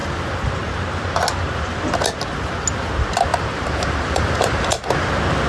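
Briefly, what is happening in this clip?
Brass 7.62x51 cartridges being pressed one by one into an M1A's steel box magazine.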